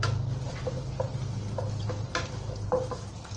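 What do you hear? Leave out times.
Wooden spatula stirring dried shrimp frying in oil in a nonstick wok.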